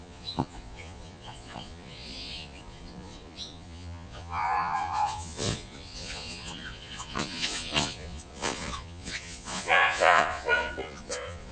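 Animal calls over a steady low background: one call around the middle and a louder cluster of short calls near the end.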